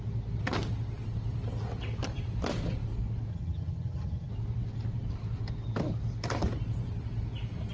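Plastic packing straps around a cardboard box being cut: two sharp snaps about two seconds apart, then a couple of lighter clicks near the end, over a steady low hum.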